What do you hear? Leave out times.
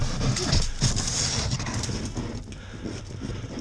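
Footsteps crunching through snow, with clothing and gear rustling as a player moves.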